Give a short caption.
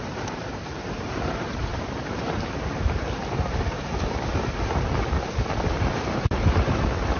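Heavy rain falling steadily, a dense, even hiss of drops that grows slowly louder.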